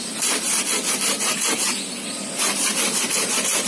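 Hand saw cutting through a waru (sea hibiscus) tree branch, with quick back-and-forth strokes at about four a second. The sawing stops for about half a second midway, then starts again.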